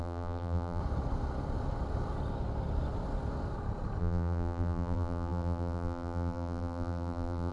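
Suzuki V-Strom 250 motorcycle engine running steadily while being ridden uphill, heard through the rider's action camera.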